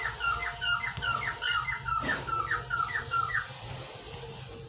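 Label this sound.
parakeet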